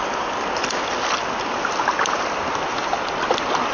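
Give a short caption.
Steady rushing and rippling of a shallow, fast river's current, with a few scattered light ticks.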